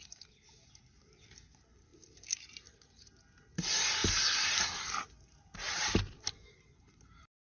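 Hands sloshing in a bucket of grey muddy water from dissolved dirt: faint drips and squelches, then two loud splashing swishes about three and a half and five and a half seconds in.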